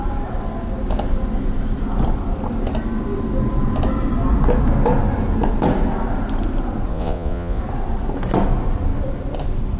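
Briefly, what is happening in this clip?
Scattered clicks of a computer mouse and keyboard, sharp single ticks spread irregularly throughout.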